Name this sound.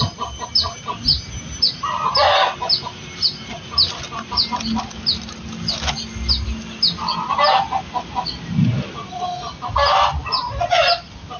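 chicken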